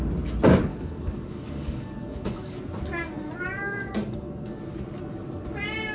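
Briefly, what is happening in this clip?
A cat meowing.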